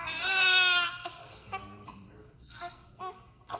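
Newborn baby, two weeks old, crying: one long, strong cry that ends after about a second, then fainter short sounds.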